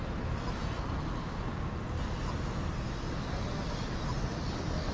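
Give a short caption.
City street traffic at a busy intersection: a steady wash of passing cars and running engines.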